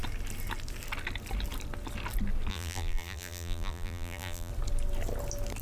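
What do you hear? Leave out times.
Close-miked chewing and wet mouth sounds of a person eating a soft pasta dish in meat sauce, a dense, irregular run of sticky clicks and smacks.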